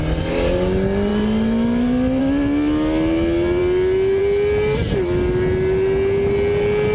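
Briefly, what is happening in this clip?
Kawasaki ZX-6R 636 inline-four sportbike engine heard from onboard over steady wind rush.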